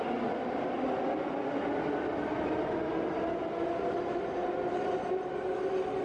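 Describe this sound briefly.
Warsaw Metro Wagonmash 81-572.2/81-573.2 series train pulling out of the station, its traction motors whining with a pitch that climbs steadily as it gathers speed, over the rumble of the wheels.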